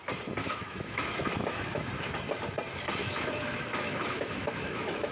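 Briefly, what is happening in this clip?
Russian Railways passenger coaches of a departing train rolling past close by, wheels clacking over the rail joints amid steady running noise.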